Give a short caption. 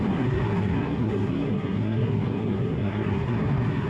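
The diesel engine of a 1993 Mercedes-Benz O 405 city bus running.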